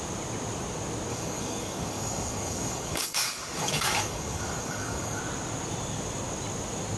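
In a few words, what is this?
slingshot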